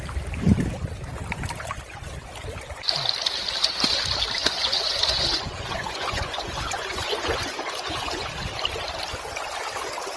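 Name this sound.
river water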